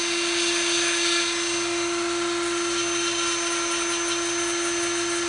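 Dremel rotary tool driven through a flexible shaft, running at a steady speed with one unchanging whine, as its fine diamond tip grinds grime from around the rivets of a copper pan to prepare it for re-tinning.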